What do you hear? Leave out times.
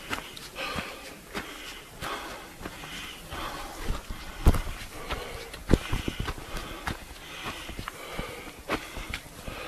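A hiker breathing hard in quick, regular breaths while climbing a stony mountain path, with footsteps crunching and thudding on the gravel; the hard breathing is from the altitude.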